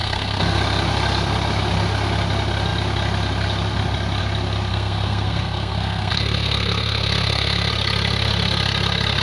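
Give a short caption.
Swaraj 855 FE tractor's three-cylinder diesel engine running steadily while it drives a rotavator through wet soil.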